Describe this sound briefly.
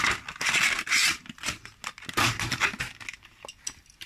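Clear plastic blister packaging of a 1:64 diecast car being torn off its cardboard backing card and handled.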